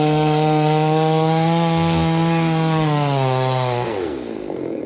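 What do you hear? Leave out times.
Stihl 038 clone two-stroke chainsaw ripping dry, tough timber lengthwise.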